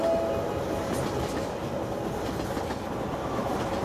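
Passenger train running along the track: a steady rumble of wheels on the rails.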